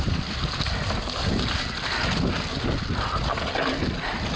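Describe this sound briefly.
Mountain bike riding over a muddy, rutted dirt trail, heard from a chest-mounted camera: wind noise on the microphone, tyres rumbling and splashing through mud and puddles, and the bike rattling with repeated knocks over bumps. A few brief high squeaks come through as well.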